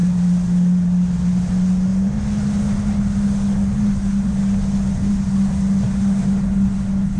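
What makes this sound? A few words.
jet ski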